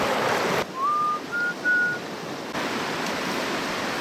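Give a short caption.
Steady rushing noise of river water and wind on the microphone, its level shifting abruptly several times.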